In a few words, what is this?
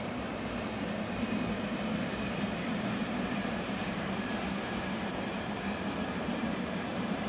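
train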